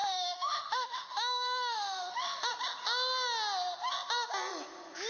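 A man's voice imitating a crying baby: three long, high wails that each fall in pitch, with short yelps between them.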